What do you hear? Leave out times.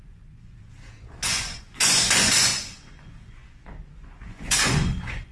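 Steel longsword blades clashing and scraping in a sparring exchange.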